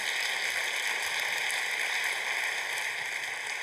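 Steady, even hiss of room noise, with no voices and no distinct events.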